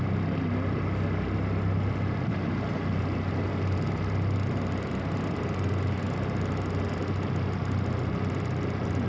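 Yamaha 8 hp kicker outboard running steadily at low speed, a constant low hum with the wash of water and wind around the boat.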